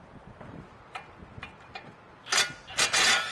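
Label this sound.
power tool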